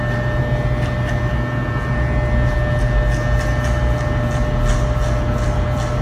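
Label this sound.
hair clipper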